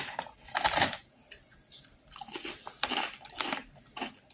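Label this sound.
chewing chips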